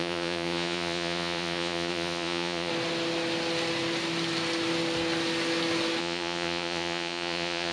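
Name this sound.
stream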